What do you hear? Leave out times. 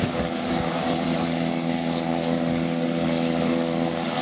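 A-29 Super Tucano's PT6A turboprop engine and propeller running as the aircraft taxis: a steady drone of several held tones over a turbine hiss.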